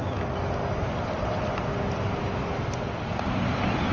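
Steady low outdoor rumble with wind on the microphone, a faint hum and a couple of light clicks.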